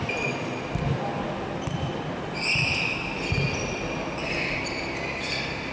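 Basketball game sounds: sneakers squeaking on the court in several short, high squeaks, with a few dull thuds of the ball bouncing.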